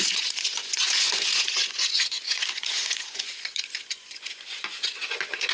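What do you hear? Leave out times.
Plastic blind-box toy packaging crinkling and tearing as it is opened by hand.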